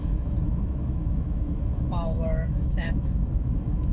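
Steady low road and engine rumble of a moving car, heard from inside the car, with a short burst of speech about two seconds in.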